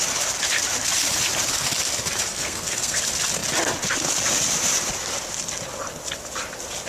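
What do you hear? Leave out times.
Dogs playing chase on grass, with a run of short, irregular scuffling sounds from the running dogs.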